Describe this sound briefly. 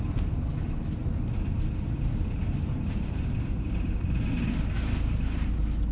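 Diesel engine of a KK-MJ26HF small route bus heard from inside the cabin while driving.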